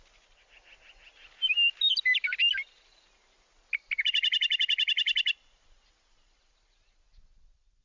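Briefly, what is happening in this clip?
Meadowlark singing.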